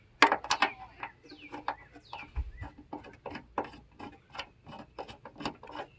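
A run of small, irregular metallic clicks and taps as a bolt in a truck bed-rail mounting track is worked by hand with a hex key.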